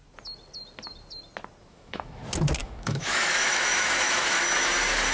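A few light clicks, then a cluster of louder knocks about two and a half seconds in, after which a Dyson V8 cordless vacuum motor starts and runs steadily with a high whine.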